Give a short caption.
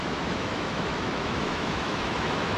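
Steady rushing of a mountain river over rocks.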